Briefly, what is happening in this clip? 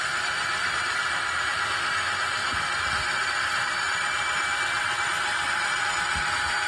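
ScaleTrains Rio Grande SD40T-2 model diesel locomotives pulling a freight train along the layout track, with a steady engine-like running sound.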